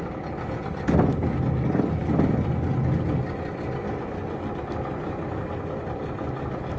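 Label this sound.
boat engine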